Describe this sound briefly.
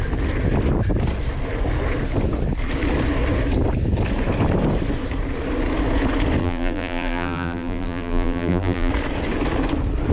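Downhill mountain bike riding fast down a dirt trail: wind buffets the mounted microphone and the tyres roll steadily over the dirt. The bike's chain and parts give frequent short knocks and rattles over the bumps.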